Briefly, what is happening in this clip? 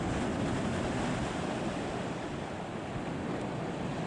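Surf breaking on a beach, a steady rush with wind buffeting the microphone in low thumps now and then.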